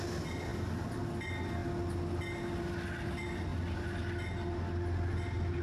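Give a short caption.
A train running past with a steady low rumble.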